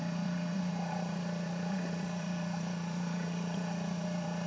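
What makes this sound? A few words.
vacuum pump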